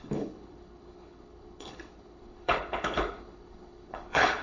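Stainless steel mixing bowl handled and fitted onto a stand mixer: a few light metallic knocks, then one sharp clank near the end as the bowl is set in place.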